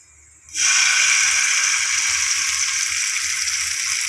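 Wheat-flour batter sizzling as it is poured into a hot, ghee-greased non-stick pan. The sizzle starts suddenly under a second in and then holds steady.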